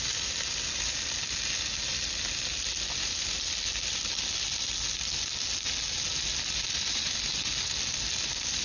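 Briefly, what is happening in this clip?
Chicken leg quarters, fully cooked, sizzling on the grill grates with a steady hiss.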